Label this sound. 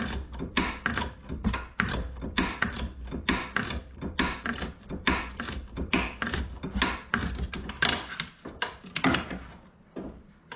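ratchet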